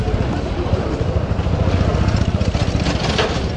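Busy street ambience: a vehicle engine running close by under a steady low rumble, with voices of passers-by, swelling a little louder midway.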